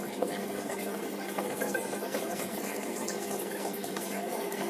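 Aquarium filter pump running: a steady hum with a constant wash of moving water.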